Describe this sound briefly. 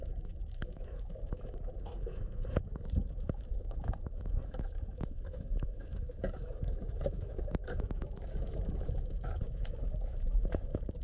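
Underwater ambience.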